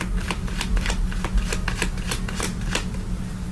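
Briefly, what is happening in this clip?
A deck of tarot cards being shuffled by hand.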